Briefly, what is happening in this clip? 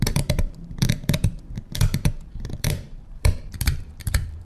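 A small flat-blade screwdriver scraping and picking crusted rust and corrosion off an old brass gasoline lighter.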